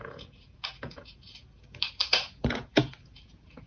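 Irregular light clicks and taps of wooden pencils being handled, knocking against each other and set down on a sketchbook, with a couple of heavier knocks about three seconds in.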